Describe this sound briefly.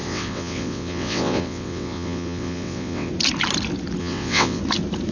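Water dripping and trickling, with scattered clicks and knocks, as a wire-mesh fish trap is handled over a wooden boat.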